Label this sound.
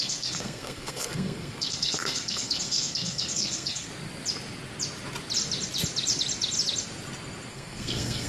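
animal call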